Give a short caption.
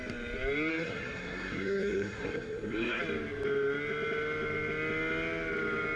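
Turbocharged Ski-Doo Summit snowmobile engine pulling through deep powder, its pitch rising and falling as the throttle is worked.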